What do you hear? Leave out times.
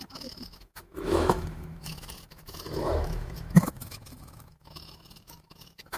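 Irregular scrapes and knocks of a finned cast-metal water pump motor housing being handled and turned over on a wooden workbench.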